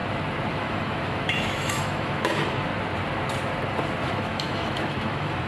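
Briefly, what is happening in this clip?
A metal spoon clicking and clinking against small stainless steel saucepans and a porcelain plate during plating: about half a dozen light knocks over a steady background hiss.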